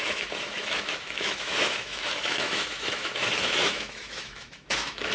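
Plastic parcel packaging, a black plastic postal mailer and a clear zip-lock bag, crinkling and rustling as it is handled and unwrapped by hand. The noise is irregular throughout and dips briefly before a sharp burst of crinkling about four and a half seconds in.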